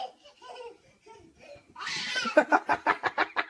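Laughter: soft vocal sounds at first, then a breathy burst about one and a half seconds in and a quick run of ha-ha-ha pulses.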